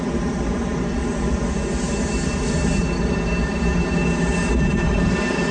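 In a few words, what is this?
electric train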